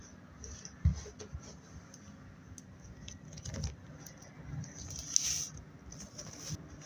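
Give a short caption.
Slime being squished and worked by hand.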